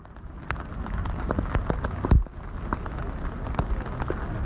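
Rain falling: a steady hiss with many sharp raindrop taps, and one louder hit a little over two seconds in.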